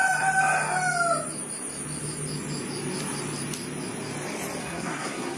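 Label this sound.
rooster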